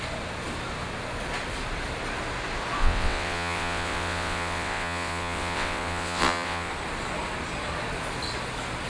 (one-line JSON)
{"title": "宜蘭市第二(南館)公有零售市場, Yilan City - Walking through the traditional market", "date": "2014-07-05 09:10:00", "description": "Walking through the traditional market, From the ground floor, To the ground floor, Then went outside outdoor market\nSony PCM D50+ Soundman OKM II", "latitude": "24.76", "longitude": "121.75", "altitude": "15", "timezone": "Asia/Taipei"}